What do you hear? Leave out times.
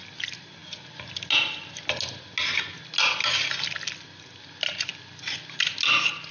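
Boiled vegetables being mashed with a metal utensil in an aluminium pressure cooker pot. The mashing is wet, with scattered knocks of metal on the pot.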